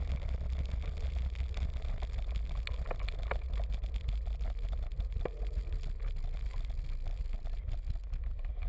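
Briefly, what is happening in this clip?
Wind rushing over the microphone of a camera mounted on a moving road bike, a steady low rumble, with a few sharp knocks and rattles from the road surface and cobbles.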